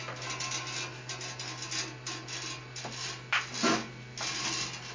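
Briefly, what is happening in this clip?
Metal probe of a handheld gas leak detector scraping and tapping along a corrugated stainless-steel gas hose and its brass fittings, over a steady low hum.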